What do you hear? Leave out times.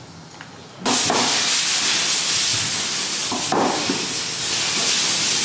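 A few light knocks and clicks of small metal parts being handled.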